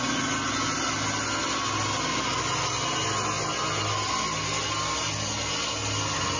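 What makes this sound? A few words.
circular saw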